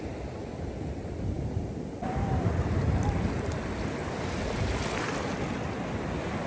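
Ocean surf washing up the beach, a steady rush of water with wind buffeting the microphone. It swells louder about two and a half seconds in as a wave comes in.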